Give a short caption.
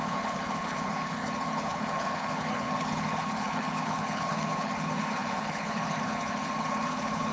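Automatic bead-making wood lathe running: the cutter shaves the spinning wooden dowel with a high hissing cut in several stretches broken by short gaps, over a steady machine hum.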